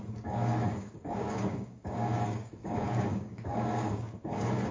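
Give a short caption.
Maytag MVWX655DW1 top-load washing machine agitating a load of dish towels in deep water.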